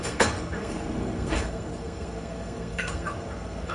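Metal kitchenware clinking and tapping on a counter: a few separate light knocks, some with a short ring, as a small container is handled and opened.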